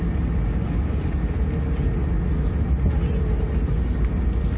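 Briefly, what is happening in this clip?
Vehicle ferry's engine running steadily, with wind on the microphone.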